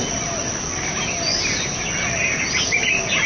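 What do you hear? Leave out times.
A faint chorus of many birds chirping and calling.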